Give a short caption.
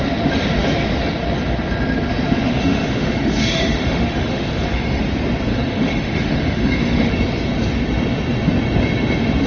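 An Intercity train of passenger coaches rolling out of the station past the listener.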